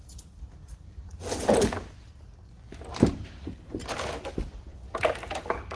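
A tall, heavy industrial battery cell being walked upright across a concrete floor, tipped and swung from corner to corner: a few scrapes and knocks, the loudest a long scrape about one and a half seconds in and a sharp knock about three seconds in.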